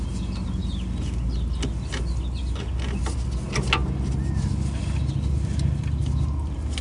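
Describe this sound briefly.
Scattered clicks and taps of a screwdriver working metal hose clamps on coolant hoses.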